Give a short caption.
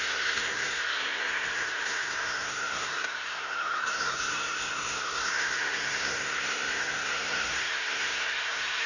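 DeWalt electric hand disc sander running and sanding a wooden board: a steady motor whine over the rasp of the abrasive on the wood. The whine dips in pitch several times and recovers.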